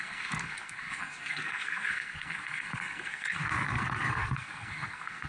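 Spinning reel being wound in, its small clicks over a steady hiss of flowing water, with a louder rush of water and handling noise about three and a half seconds in.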